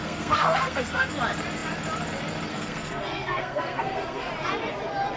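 A school bus engine idling with a steady low hum under a few voices. About two and a half seconds in it cuts off suddenly and gives way to the babble of many children and adults chattering in a large, echoing cafeteria.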